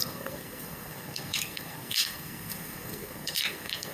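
AA batteries being pressed into a plastic battery tray for the Orbit Yard Enforcer's motion sensor, giving a handful of short, sharp clicks that bunch together near the end.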